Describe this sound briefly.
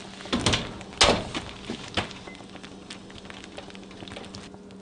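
A few dull knocks in a kitchen.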